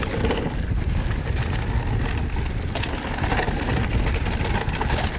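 Mountain bike riding down a rocky dirt trail, its tyres rumbling and crunching over loose stones, with frequent rattles and knocks from the bike and a sharper knock about three seconds in.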